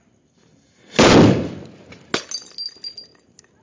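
A large firecracker ('heavy bomb') explodes with one very loud bang about a second in. About a second later comes a sharp crack and a second of high tinkling: a glass bottle set about 5 m away shatters from the blast and its pieces fall.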